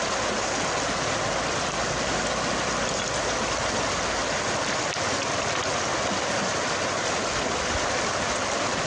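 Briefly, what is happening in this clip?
Shallow river running over a stony bed, a steady rushing of water, with a couple of brief sharp clicks.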